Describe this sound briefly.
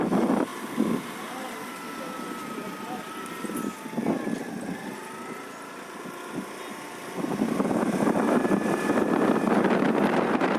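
Road and wind noise from a moving vehicle driving along a street.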